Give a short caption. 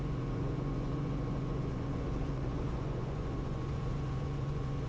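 Helicopter in flight: a loud, unbroken drone of engine and rotors, with a strong steady low hum and fainter steady higher tones over it.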